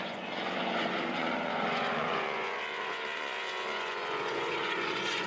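North American SNJ Texan flying past, its Pratt & Whitney R-1340 radial engine and propeller running loud and steady. The engine's tones slide down in pitch as the aircraft passes.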